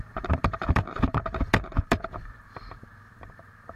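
Small Yamaha youth ATV engine running under a burst of sharp knocks and rattles over the first two seconds or so, then a quieter steady hum.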